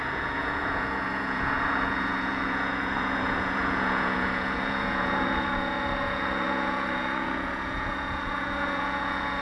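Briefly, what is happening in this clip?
Align T-Rex 700 radio-controlled helicopter in flight: the steady buzz of its spinning rotors and drive.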